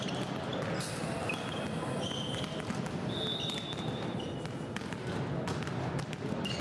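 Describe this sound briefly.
Echoing sports-hall din during a volleyball match: a volleyball bouncing and being served with sharp slaps, players' voices, and short high squeaks.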